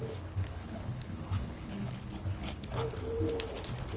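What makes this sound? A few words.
animal call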